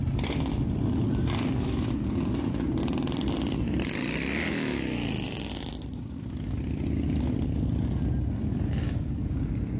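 Harley-Davidson V-twin motorcycle engines running at low street speed, heard from the saddle of one bike in a slow line of bikes. About three and a half seconds in, an engine's pitch rises and falls with a hiss over it, and the sound dips briefly before swelling again.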